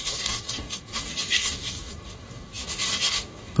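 Paintbrush scrubbing through acrylic paint on a palette as colours are mixed: faint, repeated rubbing strokes.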